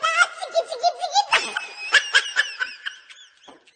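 A baby laughing hard in a run of short, high-pitched bursts that trail off near the end.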